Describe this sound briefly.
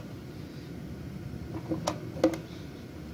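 Scattered light clicks and taps of a clear plastic display case and its black plastic base being handled.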